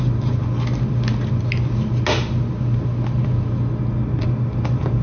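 Plastic Blu-ray case being handled: light clicks as its hinged inner disc tray is swung, and one sharp snap about two seconds in.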